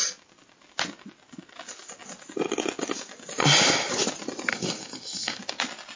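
Handling noise from a phone held close to its microphone. A sharp click about a second in, then scattered rustling and crinkling with a few more short clicks near the end.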